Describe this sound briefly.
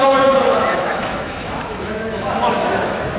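Handball game in a large sports hall: players shouting to each other while the ball bounces on the court.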